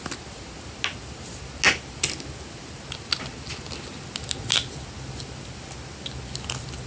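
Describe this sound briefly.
Scattered small clicks and taps of hands handling plastic slime pots and dropping glitter and add-ins onto trays of glossy slime.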